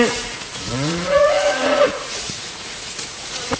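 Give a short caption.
Cattle mooing.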